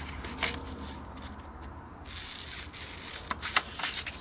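Scissors cutting through a paper template: a sharp snip about half a second in and a few quick snips near the end.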